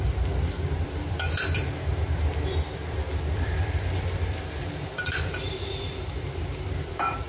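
Oil sizzling in a non-stick appe (paniyaram) pan as it is drizzled from a steel spoon around the cooking green-moong appe, with a few sharp clinks of the spoon against the pan, two close together early on, one in the middle and one near the end.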